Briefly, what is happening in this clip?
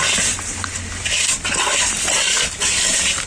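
Steel trowel working mortar on the top course of a concrete-block wall, in a series of irregular short strokes.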